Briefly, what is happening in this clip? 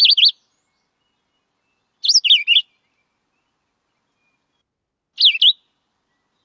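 A vireo singing.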